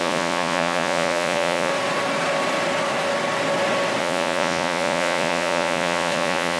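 Electric blower fans keeping a bounce-house inflatable up, running as a steady rush of air with a constant hum.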